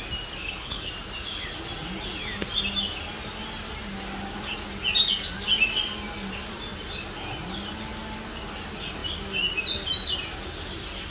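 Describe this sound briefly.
Outdoor ambience: birds chirping in short, scattered calls, a few louder bursts among them, over the low wavering drone of a flying insect buzzing. The slug's feeding itself is not heard.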